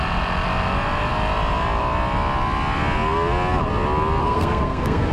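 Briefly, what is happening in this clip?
Sport motorcycle engine under way at road speed, heard from the rider's helmet camera over a steady low rush of wind.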